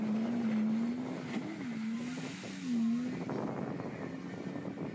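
Yamaha WaveRunner personal watercraft engine running hard, its pitch dipping and swinging back up as the rider turns, over a steady rush of water spray and wind.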